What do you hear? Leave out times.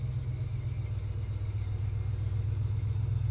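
A truck engine idling steadily close by, with a strong low hum.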